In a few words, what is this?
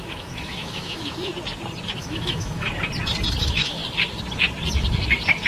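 reed warbler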